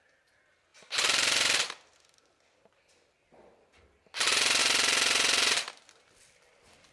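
KWA SR5 airsoft rifle firing two full-auto bursts: a short one about half a second in and a longer one of about a second and a half past the middle.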